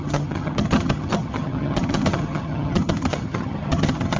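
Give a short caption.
Aerial fireworks display.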